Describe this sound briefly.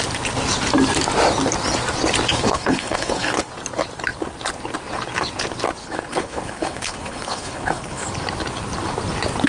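People eating boiled pig's trotters (jokbal): close-miked chewing and biting on meat and skin, with many short, sharp clicks and smacks at irregular intervals.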